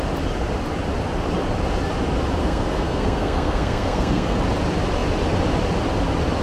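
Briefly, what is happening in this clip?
Steady, low outdoor rumble of distant ocean surf, with no distinct events.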